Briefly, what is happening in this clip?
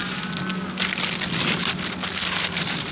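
Plastic bag and nylon stuff sacks crinkling and rustling as gear is handled and rummaged through, in irregular spells with short pauses.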